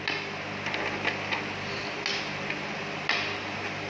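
Small plastic connecting cubes set down one by one on a paper-covered board: a handful of separate sharp clicks at uneven intervals.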